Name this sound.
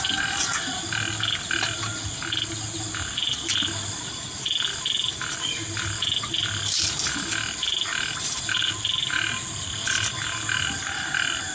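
frog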